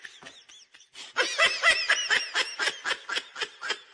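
High-pitched laughter, a quick run of short laughs at about five a second, with a brief break about a second in.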